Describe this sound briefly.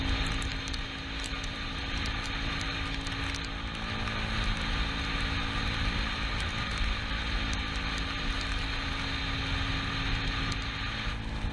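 Yamaha Cygnus scooter's single-cylinder engine running on the move.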